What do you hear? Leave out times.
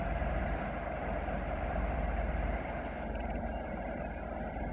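A low steady rumble of a train running away down the line.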